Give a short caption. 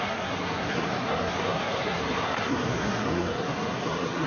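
A motor vehicle's engine running with a steady hum whose pitch shifts slowly, over street noise and voices.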